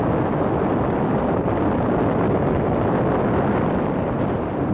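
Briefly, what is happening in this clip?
Wind buffeting the microphone of a moving motorcycle, with the bike's engine running underneath.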